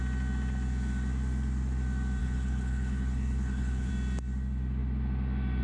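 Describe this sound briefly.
Kubota LX2610 compact tractor's three-cylinder diesel running low.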